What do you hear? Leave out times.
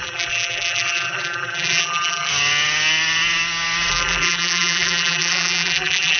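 Racing kart engine heard on board at race pace, its pitch climbing on the straights and falling away as the kart slows for corners.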